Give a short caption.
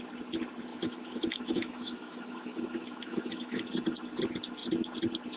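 Hand gouge paring curled shavings from the barrel channel of a walnut rifle handguard blank: a run of small, irregular scrapes and clicks as the edge cuts the wood, over a steady low hum.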